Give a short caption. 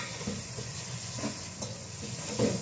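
Sliced onions and whole spices sizzling in hot oil in an aluminium pot, with a metal spoon scraping and stirring them round the pan in irregular strokes, a few louder scrapes along the way. The onions are at the light, still-pink stage of frying.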